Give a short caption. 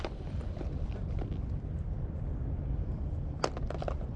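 Wind rumbling on the microphone.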